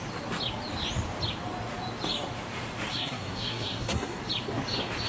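Small birds chirping in the background, short high chirps repeating about two or three times a second, over faint outdoor ambience.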